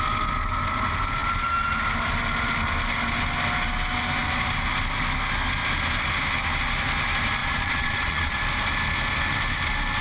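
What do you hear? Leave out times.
Zero S ZF9 electric motorcycle at racing speed, recorded by a camera on its own fairing: heavy wind rush over the microphone.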